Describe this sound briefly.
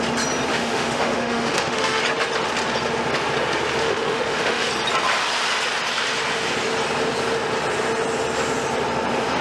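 Demolition excavators (a Volvo EC250 and a CAT 374F high-reach) working: diesel engines and hydraulics running under load, with a humming tone that comes and goes as the machines work, over continual clattering and knocking of concrete rubble.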